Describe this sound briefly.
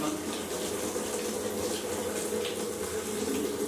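Water running from a wall tap into a plastic basin, a steady stream splashing into the water as the basin fills; it starts suddenly as the tap is opened.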